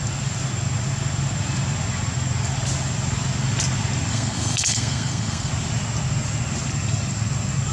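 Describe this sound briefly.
Outdoor background sound.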